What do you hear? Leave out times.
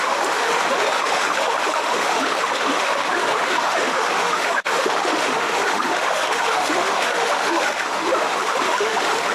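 River water flowing, a steady even rush without pauses.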